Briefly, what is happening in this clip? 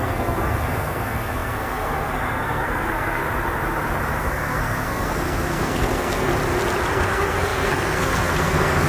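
Edited soundtrack.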